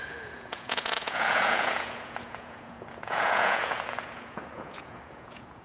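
Consumer fireworks going off: a quick cluster of sharp cracks about a second in, then two hissing bursts about two seconds apart, each lasting about half a second.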